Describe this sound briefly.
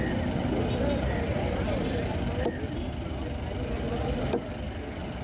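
Busy roadside ambience: a steady low rumble of passing or idling vehicles under continuous background chatter, with a few sharp knocks of a knife on a wooden cutting table as tuna is cut.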